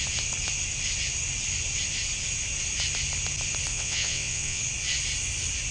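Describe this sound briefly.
Night insect chorus of crickets: a steady high-pitched trilling with a quicker pulsing chirr beneath it. A steady low hum runs underneath.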